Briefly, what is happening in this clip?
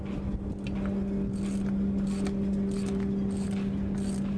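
Socket ratchet wrench clicking as it is swung back and forth, turning the nut of a threaded-rod puller that presses an old strut bearing out of a sailboat's propeller-shaft strut with very little force.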